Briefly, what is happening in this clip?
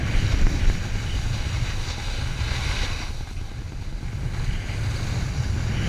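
Wind buffeting the camera microphone as a snowboard slides and scrapes over packed snow, the hiss of the board swelling and fading with the turns.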